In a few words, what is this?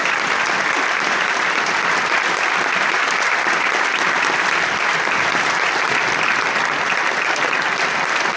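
applause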